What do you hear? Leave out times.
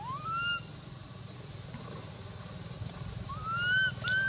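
A baby long-tailed macaque giving short, rising whistle-like coos, singly or in runs of two or three, over and over, with a steady high drone of insects behind.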